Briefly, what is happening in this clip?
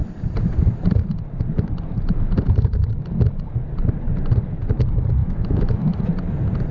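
Wind buffeting a helmet-mounted microphone as a full-suspension mountain bike runs fast down a rough dirt trail, tyres rumbling and the chain and frame rattling in quick clicks.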